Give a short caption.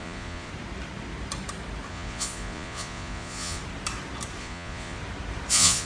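A few light metallic clinks and taps against a stainless steel pot as cocoons in hot water are worked with a hooked stick for silk reeling.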